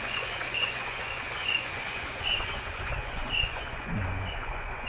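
Night insects: a steady high-pitched drone with a cricket-like chirp repeating about once or twice a second. The high drone drops away about four seconds in.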